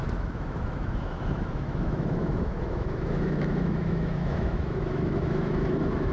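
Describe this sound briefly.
Steady road traffic noise on a city street.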